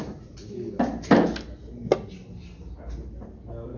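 Low voices in a small room with a few sudden knocks on a table: a louder, thudding burst just after a second in and a sharp click about two seconds in.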